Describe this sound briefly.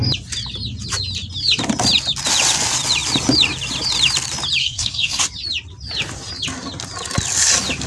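Many small cage birds chirping without pause in quick, short, falling calls, over the rustle and knocks of bird seed being scooped from a plastic bucket and fed out.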